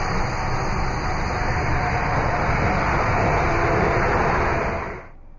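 Steady rushing noise of wind and road traffic, with a fluttering low rumble, which cuts off suddenly about five seconds in, leaving only a faint steady background.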